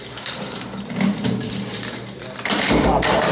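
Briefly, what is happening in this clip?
Keys rattling in the lock of a heavy security door as it is unlocked and pulled open, with clicks and clinks of metal.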